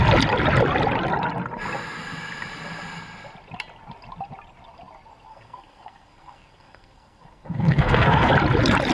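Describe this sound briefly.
Scuba diver breathing through a regulator underwater.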